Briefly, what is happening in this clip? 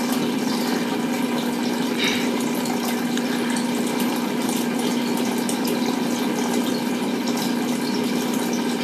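Small aquarium running: water bubbling and trickling over a steady electric hum from the tank's pump.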